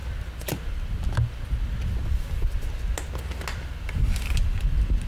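Red release liner being peeled off 3M VHB double-sided tape from behind a plastic front bumper lip: a handful of sharp, separate clicks and ticks as the strip pulls away, over a low steady rumble.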